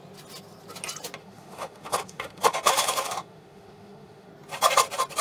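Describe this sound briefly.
Western backsaw cutting oak in several spells of quick rasping strokes, with knocks and clicks of tools and wood being handled on the workbench in between.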